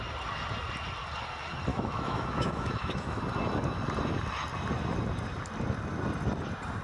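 Blue Angels F/A-18 Super Hornet's twin GE F414 jet engines running steadily as the jet rolls along the runway, a dense, continuous jet noise.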